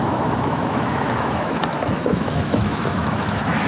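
Steady outdoor background noise: an even low rumble with no distinct events.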